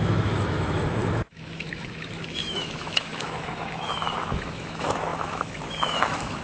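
Outdoor walking sound: a low wind rumble on the microphone, which cuts off suddenly about one and a half seconds in. After that a small bird gives a short, descending whistle three times, over faint footsteps and rustling.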